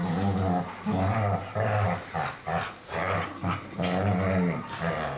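Whippets growling in play while they wrestle: a run of short, low growls with brief breaks between them.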